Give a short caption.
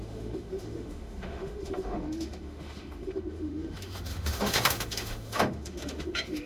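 Homing pigeons cooing steadily in a loft.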